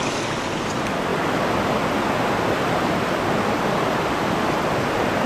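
Steady rush of a shallow, rocky river running over stones in fast, bubbly white water.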